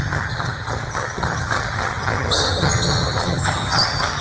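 Basketball game in a gym: a ball bouncing on the floor in repeated thumps, with sneakers squeaking and voices in the background.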